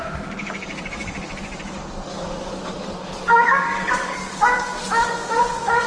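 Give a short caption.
A pack of deer hounds baying and barking in short, repeated calls while running a deer.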